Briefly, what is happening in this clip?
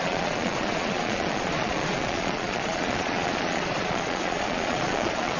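Shallow, fast-flowing muddy river rushing steadily over stones.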